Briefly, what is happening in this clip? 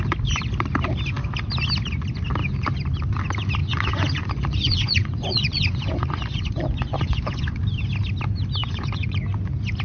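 Aseel chicks peeping over a feed of boiled egg: a constant stream of short, quickly falling chirps from many birds at once.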